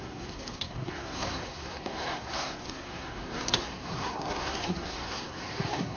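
Knife slicing and scraping through pike flesh on a cutting board while filleting: faint drawn strokes with a few small sharp clicks.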